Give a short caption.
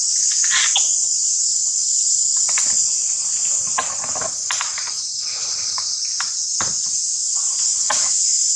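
Steady high-pitched insect chorus, with scattered short clicks and taps over it.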